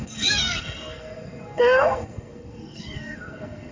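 Kittens mewing: three high, arched meows, the second, about two seconds in, the loudest, and the last faint and falling. A brief knock at the very start.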